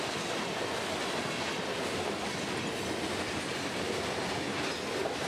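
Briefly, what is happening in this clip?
Freight cars of a long CN freight train rolling past close by: steel wheels clicking and rumbling on the rails in a steady, loud rush.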